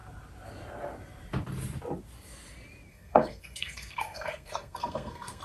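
Lager poured from a glass bottle into a pint glass: a faint splashing trickle with fizzing as the head forms, and a single knock about halfway through.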